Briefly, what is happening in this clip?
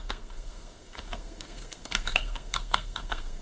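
Typing on a computer keyboard: irregular keystroke clicks in short runs with brief pauses between them.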